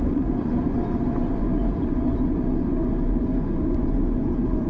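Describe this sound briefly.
Wind rushing over an action camera's microphone and tyre noise from a bicycle rolling on a paved road.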